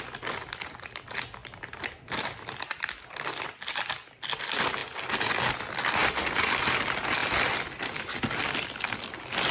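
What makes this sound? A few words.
plastic bag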